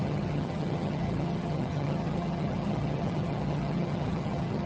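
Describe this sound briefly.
Air conditioner running steadily: an even rush of fan air over a constant low hum.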